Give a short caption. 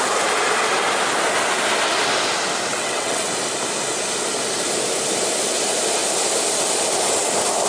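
Ocean surf breaking on the shore.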